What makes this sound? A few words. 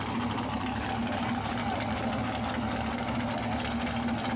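race car engine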